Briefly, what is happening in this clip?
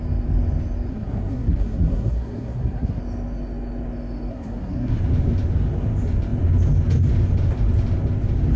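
Passenger train running, heard from inside the carriage: a steady low rumble of wheels on the rails.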